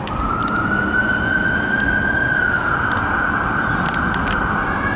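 A steady high whine of jet airliner engines overhead, starting about a third of a second in and holding nearly level, over a low rumble, with a few sharp clicks near the end.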